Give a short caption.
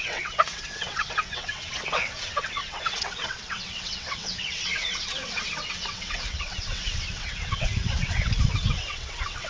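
A flock of free-range desi chickens clucking and calling.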